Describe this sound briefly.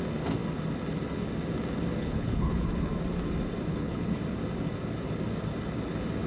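Steady engine and road noise heard inside a semi truck's cab as it drives at highway speed.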